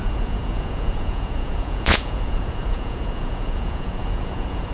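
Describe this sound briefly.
Electric bug zapper killing insects on its charged grid.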